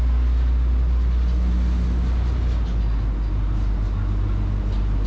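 River car ferry's engine running with a steady low drone.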